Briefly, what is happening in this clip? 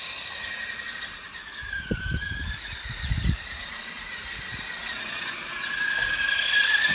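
Electric motor and gear whine of a Donkey Car, a small RC model car, driving laps with its throttle set by the autopilot.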